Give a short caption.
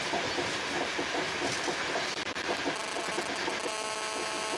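Passenger train running at speed, heard from inside the coach: a steady rumble with the wheels ticking over the track.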